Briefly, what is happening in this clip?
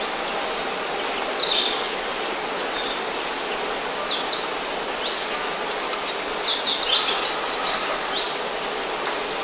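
Small birds chirping and tweeting in short, scattered calls throughout, over a steady background hum.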